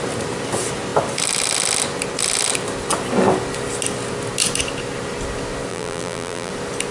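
PolarStar HPA engine's solenoid clicking rapidly in two short bursts, about one and a half seconds in and again just before the three-second mark, as the trigger is test-pulled; a few small handling clicks follow.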